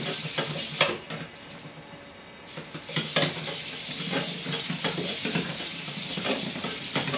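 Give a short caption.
Kondo KHR-1 humanoid robot walking on vinyl tile: a rapid, irregular clatter of its servos working and its feet tapping on the floor, over a high whirring hiss.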